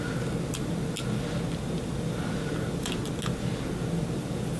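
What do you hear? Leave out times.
Hands handling small paper cut-outs on a work table: faint scattered clicks and taps.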